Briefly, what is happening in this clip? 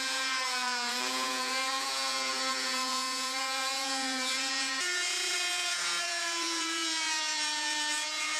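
Small handheld electric power tool running under load against the wooden door jamb, its motor whine wavering up and down in pitch as the load changes.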